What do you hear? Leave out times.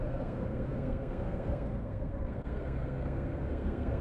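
Motorcycle engine running steadily under way, mixed with rushing air noise, heard from the rider's seat.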